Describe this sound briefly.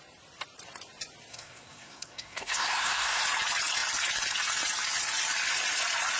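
Duck eggs frying in oil in a black skillet over a wood fire.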